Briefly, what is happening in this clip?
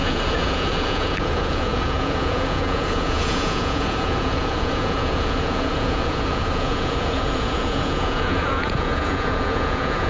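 R32 subway train running through the tunnel.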